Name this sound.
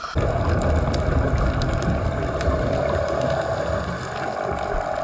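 scuba bubbles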